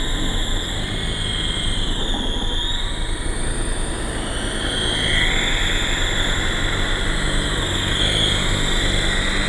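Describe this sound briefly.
Electric motors and spinning coaxial rotors of a GT Model QS8006 radio-controlled helicopter whining steadily, the pitch wavering up and down as the throttle changes.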